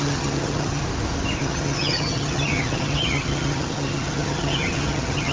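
Steady low background hum, with several short, high bird chirps that fall in pitch, starting about one and a half seconds in.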